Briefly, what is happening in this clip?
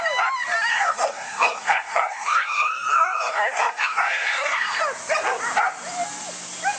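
A team of harnessed Alaskan sled dogs barking, yelping and howling together in a loud, overlapping clamour. It is the excited racket of sled dogs in harness waiting to run.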